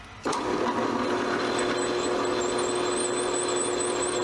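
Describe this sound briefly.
Drill press driving a bimetal hole saw into quarter-inch metal plate.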